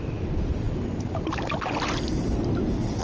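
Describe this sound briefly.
Low rumble of a plastic kayak and the water around it shifting while a largemouth bass is handled and let go.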